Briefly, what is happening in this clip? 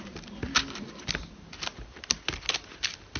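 Newspaper lining a plastic pet carrier crinkling and crackling in irregular bursts as a kitten scrambles about on it chasing her tail.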